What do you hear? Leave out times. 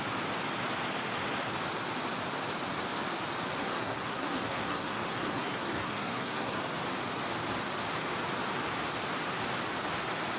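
Multi-head computerised embroidery machine running, its needle heads stitching at speed: a steady, even mechanical noise.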